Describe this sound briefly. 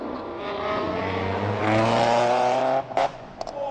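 Sports cars and motorcycles accelerating past one after another, their engines revving up in repeated rising sweeps as they shift through the gears.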